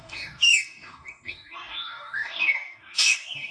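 Shrill animal calls: a run of short high-pitched squeaks and chirps, most sliding down in pitch, with two much louder ones about half a second in and just past two and a half seconds in.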